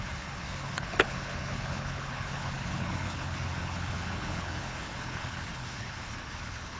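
A motor vehicle engine's low hum in the background, swelling a little through the middle and easing off after about five seconds. A single sharp click sounds about a second in.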